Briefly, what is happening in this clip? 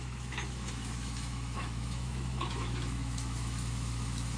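SANY mini excavator's diesel engine running steadily under work, with irregular sharp cracks and knocks as the machine pushes through and breaks bamboo and brush.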